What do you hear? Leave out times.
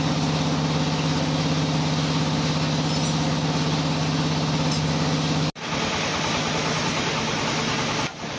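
Diesel truck engine idling steadily with a strong low hum.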